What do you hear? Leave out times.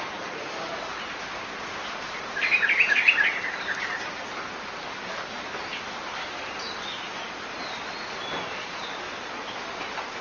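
Steady rain falling, with birds chirping now and then.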